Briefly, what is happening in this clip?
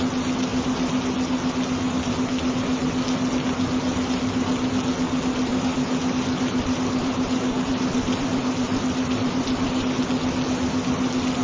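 Gentle rain, a steady even hiss, with a constant low tone underneath, the carrier of a binaural beat.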